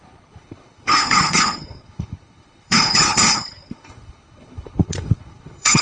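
Steel parts clanking and clattering in three short bursts about two seconds apart, each leaving a high metallic ring that fades.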